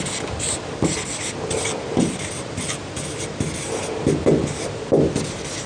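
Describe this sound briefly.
Marker pen writing on a whiteboard.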